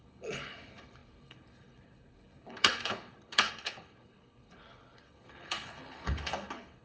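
Door handling: a short creak, a couple of sharp clicks as of a latch or lock, and a heavy thud near the end as the door is shut.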